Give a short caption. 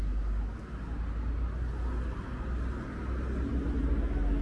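City street traffic: road vehicles running past on a multi-lane road.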